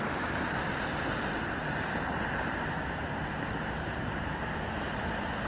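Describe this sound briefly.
Steady road traffic noise, with several vehicles passing by and swelling louder a few times.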